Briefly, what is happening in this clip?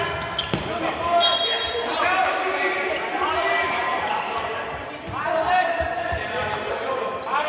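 Indoor futsal play in a large reverberant sports hall: the ball being kicked and bouncing on the hard court floor in repeated sharp thuds, with people shouting and calling almost continuously.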